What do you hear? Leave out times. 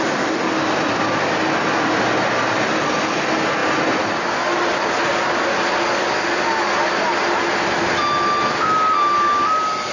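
Loud steady rushing noise of aircraft and ground equipment on an airport apron.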